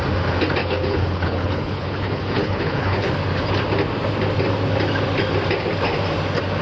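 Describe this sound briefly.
Tracked hydraulic excavator's diesel engine running steadily under load while its demolition grapple works scrap steel tank plate, with metal clanking and scraping now and then.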